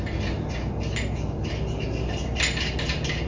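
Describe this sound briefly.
Irregular light metallic clicks and clinks of hand tools being handled, over a steady low hum.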